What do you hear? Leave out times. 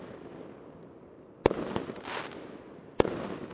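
Ground-launched fireworks going off.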